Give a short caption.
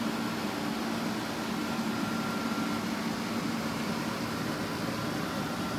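Steady mechanical hum with a faint high tone held over it, like a running fan or ventilation unit.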